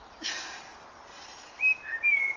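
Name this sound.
bird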